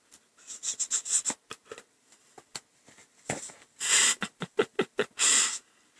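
A cat clawing and biting at a fabric band on a pillow, making scratching and rustling sounds: a quick run of short scratches, then two longer rustles with small clicks between them.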